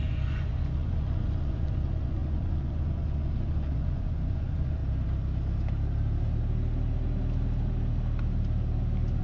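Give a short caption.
Heavily loaded logging truck's engine running steadily under load as it crawls along a rutted dirt track.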